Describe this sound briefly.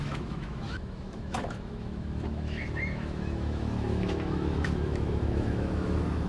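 A motorcycle engine running, its pitch rising and falling, with a few sharp metallic clicks from work on the bike.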